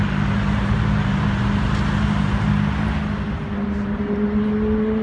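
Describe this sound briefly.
City street traffic: a steady rush of passing cars under a low, even engine hum.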